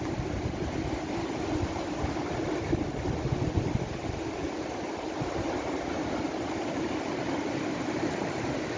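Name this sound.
stream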